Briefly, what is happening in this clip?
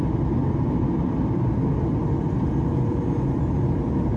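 Steady cabin drone of a Boeing 737-8 MAX during descent: the rumble of airflow and the hum of its CFM LEAP-1B engines heard inside the cabin, with a faint steady tone running through it.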